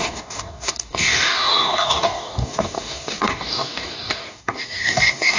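A trading card in a soft plastic sleeve being slid into a rigid clear plastic top loader, with plastic scraping and rubbing against plastic and nitrile gloves. There is a rubbing scrape that falls in pitch, then a few light clicks.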